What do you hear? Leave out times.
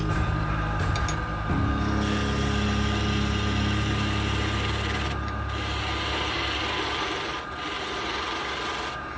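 Gouge cutting a spinning cherry blank on a WEN wood lathe, peeling off shavings with a rough hissing cut. The cut stops and starts again and again as the tool is lifted off and put back. The lathe runs steadily underneath.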